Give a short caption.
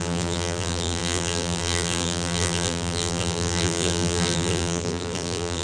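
A wood lathe turning slowly while a cloth is held against the spinning wood, rubbing Howard Feed-N-Wax finish into it: a steady rubbing.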